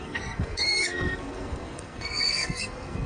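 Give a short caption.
Lorikeets calling in short, harsh screeches, about a dozen spread through the stretch.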